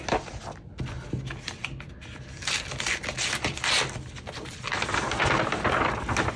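Rustling and crinkling of plastic and paper merchandise packaging being handled, with small clicks, louder in two spells in the second half.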